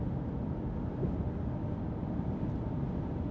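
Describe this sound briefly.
Steady cabin noise of a 2023 Ram 2500 Rebel at highway speed, about 75 mph: road noise from its off-road tires and the Cummins 6.7-litre turbo-diesel running low, around 1500 rpm.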